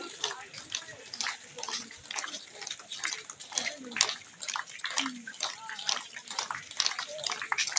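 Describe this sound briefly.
Crowd of people walking past on a paved road: many overlapping, irregular footsteps with indistinct voices.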